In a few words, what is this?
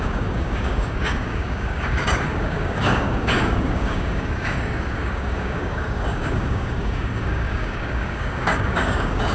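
freight train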